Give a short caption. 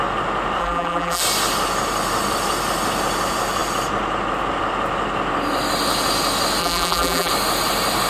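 DB class 218 diesel locomotive's MTU 4000 engine idling steadily at a standstill.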